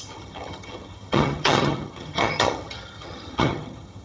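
Riveted aluminium sheet fuselage side panels knocking and clattering as they are pushed and worked together, a string of sharp knocks with the loudest about one and a half seconds in.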